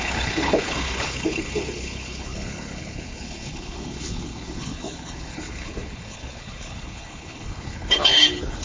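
Steady low rumble of seaside wind and surf on the phone's microphone. About seven and a half seconds in there is one short pitched toot, like a horn.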